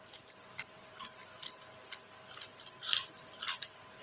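Crunchy chewing of a raw green vegetable: a quick run of about ten short, crisp crunches, two or three a second.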